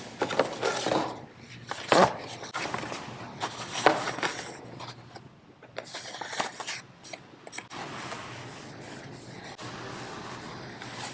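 Hands handling spools of thick fabric ribbon on a countertop: the ribbon and spools rustle and scrape, with a few sharp knocks about two and four seconds in.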